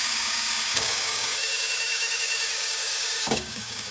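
Corded electric drill running a 38 mm hole saw through the wall of a blue plastic drum, a steady grinding noise. There is a light knock about a second in and a sharper, louder knock about three and a half seconds in.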